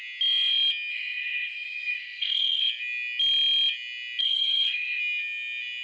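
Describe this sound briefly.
Two fire alarm horns sounding together.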